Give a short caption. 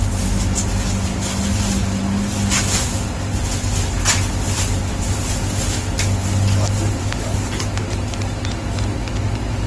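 Busy shop room tone: a steady low hum under indistinct talk, with scattered rustles and small clicks of plastic bags and goods being handled at the counter.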